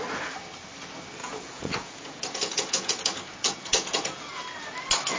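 Clicking of 1983 Otis Lexan elevator car call buttons being pressed, a quick run of clicks about halfway through and another cluster near the end. A faint sliding tone runs under the clicks.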